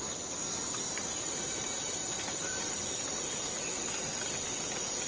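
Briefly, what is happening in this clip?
Steady, continuous high-pitched insect chorus.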